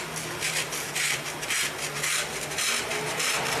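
Snap-off utility knife blade cutting through paper in short scratchy strokes, about two a second, as fine slits are cut out one by one.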